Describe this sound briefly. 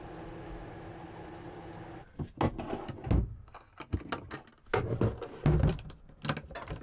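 Keys jangling and a run of knocks and clunks as a Slumber Queen truck camper's door is handled and someone climbs down its rear step.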